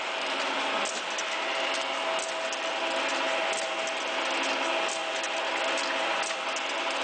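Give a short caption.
Automatic can seaming machine running steadily: a constant motor hum with frequent light metallic clicks as filled cans are carried around its rotary feed wheel.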